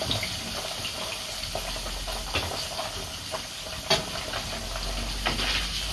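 Chicken drumsticks deep-frying in hot oil in a frying pan, a steady bubbling sizzle during the first of two fryings for Korean-style fried chicken. A few light clicks sound over it, the strongest a little past halfway.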